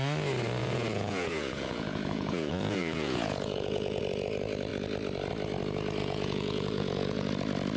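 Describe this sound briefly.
Gas chainsaw running and cutting through a felled locust log, its engine pitch rising and dipping again and again as it is throttled and loaded in the wood.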